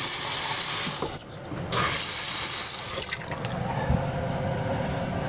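Moen bathroom faucet running into the sink basin, shut off briefly about one and a half seconds in, then running again for about another second and a half before it stops. A steady hum from the bathroom exhaust fan, which runs with the lights, continues underneath.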